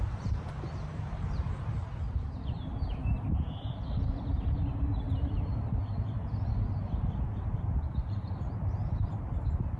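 Birds chirping over a low steady background, then near the end a single sharp crack as a golf club strikes a teed-up ball on a tee shot.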